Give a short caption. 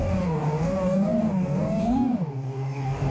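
Racing quadcopter's brushless motors and propellers whining, heard from the onboard camera.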